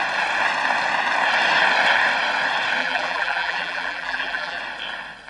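Studio audience applauding, strongest about one and a half seconds in and then dying away toward the end.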